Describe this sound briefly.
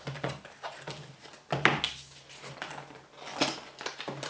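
A cardboard product box being opened by hand: the lid flaps and a paper tab are pulled.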